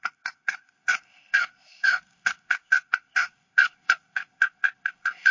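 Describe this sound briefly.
A long run of turkey yelps.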